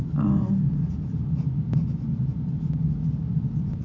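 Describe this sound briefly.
Pen writing on paper as a short note is jotted down, over a steady low hum.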